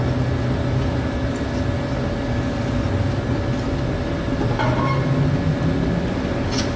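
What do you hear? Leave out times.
A few scattered, sharp metallic clicks and clinks as a section of exhaust pipe is worked up into place against its flange by hand.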